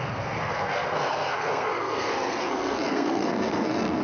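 F-16 Fighting Falcon's Pratt & Whitney F100 turbofan running in afterburner as the jet passes: a loud jet roar that falls in pitch as it goes by and is loudest about three and a half seconds in.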